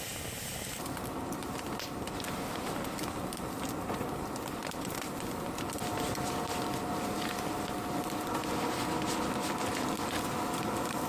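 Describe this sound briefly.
Wood fire crackling in a fire pit, with sharp pops scattered throughout.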